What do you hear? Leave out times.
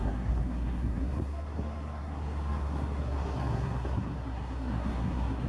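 Komatsu WA350 wheel loader's diesel engine running as the loader drives back and forth working dirt.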